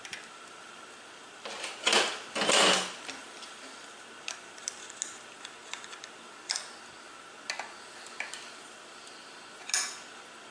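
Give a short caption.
Steel wrenches clicking and clanking against the axle cone and locknuts of a Shimano coaster brake rear hub as they are adjusted. Scattered light clicks.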